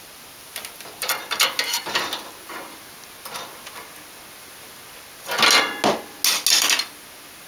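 Wire pet cage rattling and clinking as a ragdoll cat paws at the bars and rubs its head against them. There is a run of rattles about half a second in and a louder burst about five and a half seconds in, then two faint ticks.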